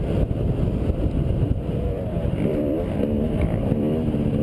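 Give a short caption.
Dirt bike engine running under way, its pitch rising and falling with the throttle, over heavy wind rumble on the microphone.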